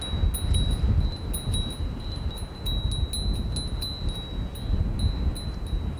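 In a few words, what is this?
wind chime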